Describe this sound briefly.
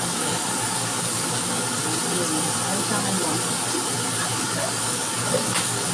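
Vegetables sizzling steadily in a hot frying pan as they are stir-fried with a wooden spatula, with a few sharp clicks of the spatula against the pan.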